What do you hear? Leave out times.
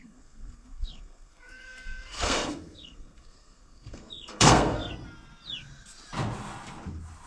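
Kitchenware clattering in a few sudden loud knocks, with farm animals calling and short chirps in the background.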